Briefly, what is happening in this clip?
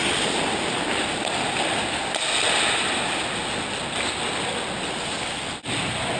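Ice hockey game on a rink: a steady wash of skate blades scraping and gliding on the ice, with a few sharp knocks.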